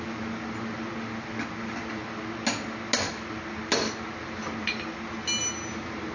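Three sharp knocks, like hammer blows, over a steady low hum, with a brief high metallic clink a little after five seconds in.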